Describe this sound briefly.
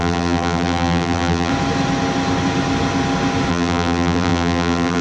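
Fire truck aerial ladder's hydraulic drive running steadily as the ladder auto-stows: an even hum with several held tones.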